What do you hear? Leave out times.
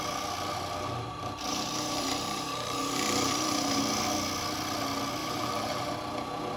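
Carbide turning tool cutting the inside of a spinning wooden bowl on a lathe.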